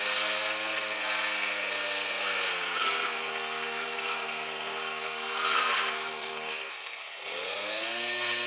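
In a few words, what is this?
chainsaw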